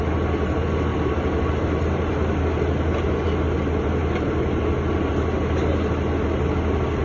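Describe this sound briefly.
A 2009 Orion VII Next Generation hybrid-electric bus (Cummins ISB 6.7 diesel with BAE HybriDrive) running: a steady low drone with a faint, even whine above it.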